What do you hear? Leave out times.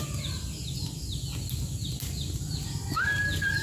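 Chickens clucking and a rooster crowing.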